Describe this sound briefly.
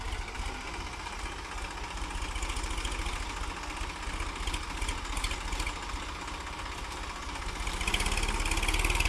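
Massey Ferguson 9000 tractor's naturally aspirated diesel engine, with an inline injection pump and no turbo, running under load while it pulls a plough through hard soil.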